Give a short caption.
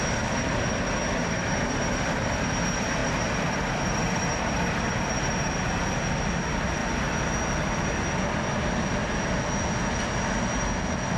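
Gas turbines of a jetfoil running as it pulls away from the quay: a steady high-pitched whine over lower engine tones and the rush of its water jets.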